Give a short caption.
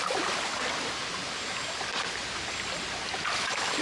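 Shallow creek water splashing and sloshing in irregular bursts as someone wades and scoops with a plastic bucket and dip net, over the steady running of the stream.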